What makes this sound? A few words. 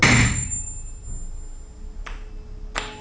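tuning fork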